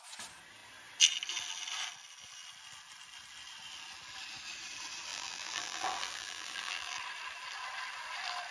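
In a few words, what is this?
band saw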